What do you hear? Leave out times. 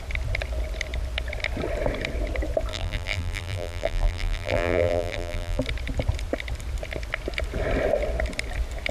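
Underwater ambience picked up by a camera held below the surface while snorkelling.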